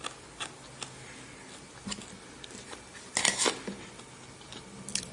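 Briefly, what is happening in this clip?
A person chewing crispy roast chicken and pasta.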